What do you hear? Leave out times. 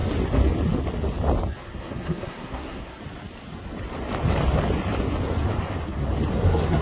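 Wind buffeting the microphone of a camera carried by a moving skier, mixed with the hiss of skis sliding over snow.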